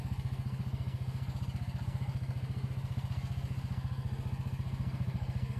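Vehicle engine idling steadily, a fast even low pulsing.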